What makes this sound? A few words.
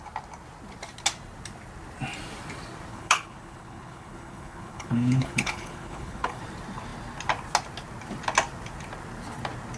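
ratchet wrench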